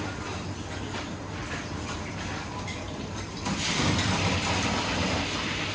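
Buffet hall ambience: a steady rushing noise like running water, which swells louder about three and a half seconds in.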